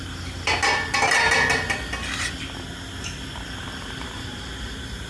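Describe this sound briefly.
Steel kitchenware clattering.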